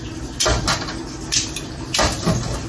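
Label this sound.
kitchen knife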